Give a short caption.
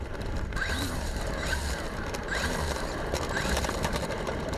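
Wind rushing over the microphone of a small camera mounted on an electric RC T-28's wing during a gusty approach and landing.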